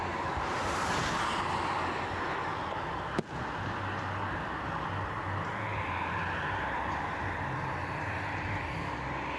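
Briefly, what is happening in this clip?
Road traffic passing on a highway, several vehicles each swelling up and fading away, over a steady low hum.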